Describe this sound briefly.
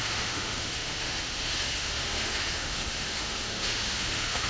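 Outdoor road traffic: a steady low rumble of passing vehicles under an even hiss, which starts and cuts off abruptly.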